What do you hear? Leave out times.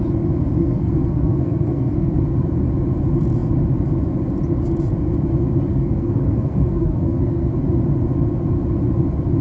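Airliner cabin noise: a steady low rumble of jet engines and rushing air, heard from inside the passenger cabin.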